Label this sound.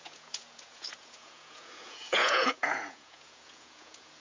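cough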